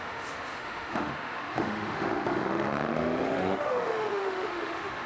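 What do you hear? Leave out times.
Heavy truck diesel engines on loud open exhaust pipes, pulling away under hard throttle, the engine note climbing and stepping as the gears change.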